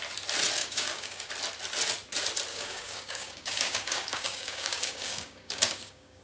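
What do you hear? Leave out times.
Paper crinkling and rustling as it is rolled and pressed around a log of chocolate salame.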